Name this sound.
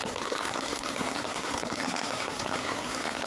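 rain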